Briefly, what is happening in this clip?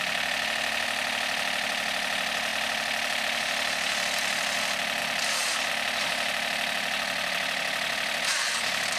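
John Deere 4300 compact tractor's three-cylinder diesel engine running steadily at low revs.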